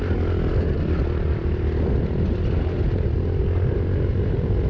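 Small pit bike engine running steadily while riding, over a steady rushing noise.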